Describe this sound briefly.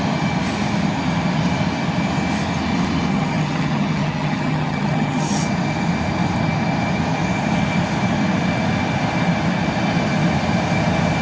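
DS3 electric multiple unit departing and running past, its traction motors whining over a steady rumble.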